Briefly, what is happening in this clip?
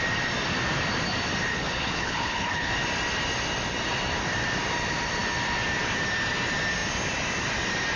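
Union Pacific manifest freight train's cars rolling past on steel wheels, a loud steady rumble and clatter. Thin high squealing tones come and go over it.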